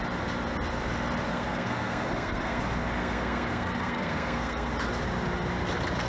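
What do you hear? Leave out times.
CTA rapid-transit rail car in motion, heard from inside the car.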